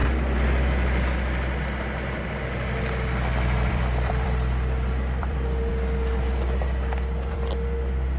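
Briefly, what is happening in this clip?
John Deere skid steer loader's diesel engine running steadily under hydraulic work.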